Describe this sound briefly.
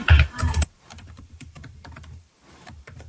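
Typing on a computer keyboard.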